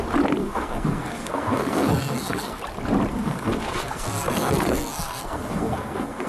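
Water lapping and sloshing against a small boat's hull, with wind buffeting the microphone.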